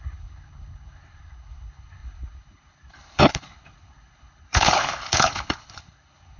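Wind rumbling on the microphone, a short hiss about two and a half seconds in, then two loud, sharp rifle shots about half a second apart, each ringing briefly.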